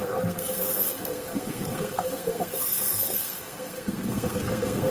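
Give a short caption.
Scuba diver breathing through a regulator underwater.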